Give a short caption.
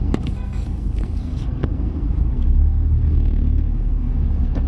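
Car cabin noise while creeping in slow traffic: a steady low rumble of engine and road.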